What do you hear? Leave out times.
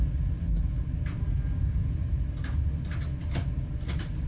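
Diesel multiple unit standing with its engine running: a steady low rumble, with short sharp clicks at irregular moments throughout.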